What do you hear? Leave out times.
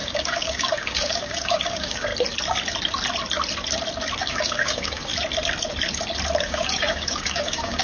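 Aquarium water bubbling and trickling steadily, with fine crackling of bursting bubbles over a low hum that comes and goes.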